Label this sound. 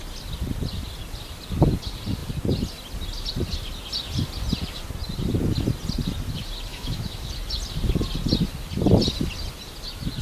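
songbird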